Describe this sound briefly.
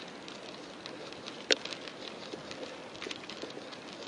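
Bicycle in motion.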